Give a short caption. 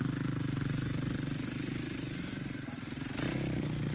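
KTM 450 SX quad's single-cylinder four-stroke engine revving hard in bursts as it accelerates.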